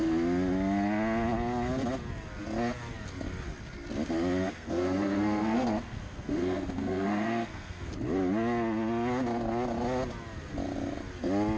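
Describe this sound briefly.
Dirt bike engine revving up and dropping back over and over while being ridden, its pitch climbing in repeated sweeps.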